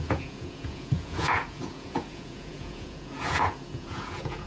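Kitchen knife chopping a peeled raw potato on a wooden cutting board: a handful of irregular knocks as the blade goes through and strikes the board. Two knocks are louder than the rest, one about one and a half seconds in and one a little past the middle.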